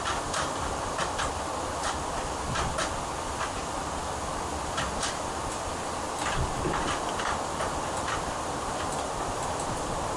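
Small, sharp, irregular clicks and taps of a nail brush working on a plastic practice nail tip, over a faint steady hiss.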